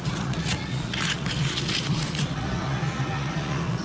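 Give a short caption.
A metal serving spoon breaking through the flaky lattice crust of a peach cobbler in a cast iron skillet.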